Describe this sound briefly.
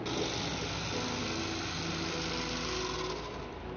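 Portable electric bag-closing sewing machine stitching shut the mouth of a woven polypropylene sack.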